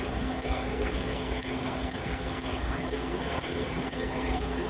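Medtronic insulin pump filling its tubing with insulin, giving faint, even clicks about twice a second.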